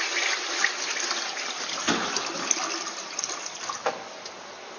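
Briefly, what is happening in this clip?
Tavistock toilet flushing: water rushes into the bowl and swirls away.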